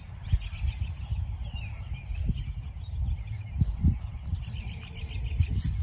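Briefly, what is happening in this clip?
Small birds chirping, with two short, rapid trills and a few quick down-slurred chirps, over a constant low, uneven rumble.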